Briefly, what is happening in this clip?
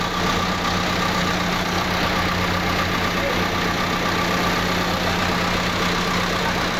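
Diesel engine of heavy machinery idling steadily, a low even hum.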